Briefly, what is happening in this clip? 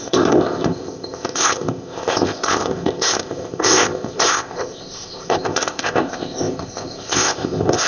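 Ratchet wrench clicking in quick runs, with knocks and clatter of tools, as the air-intake screws and hose clamp are undone.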